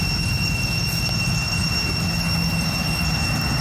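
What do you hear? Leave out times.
Outdoor background noise: a constant high-pitched whine and a low rumble.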